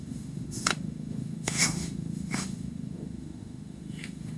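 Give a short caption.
Steady low rumble of wind buffeting the microphone in an open field, with a handful of short sharp clicks scattered through it.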